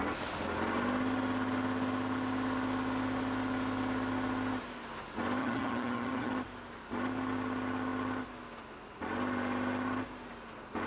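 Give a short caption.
Tatra 6x6 trial truck's diesel engine revved hard in repeated bursts, dropping back between them, while the truck is stuck nose-down in a mud pit.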